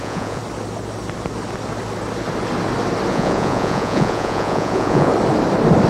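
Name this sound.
ocean waves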